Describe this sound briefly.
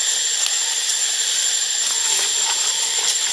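Steady insect chorus: an even high hiss with a constant thin whine above it, and faint short chirps now and then.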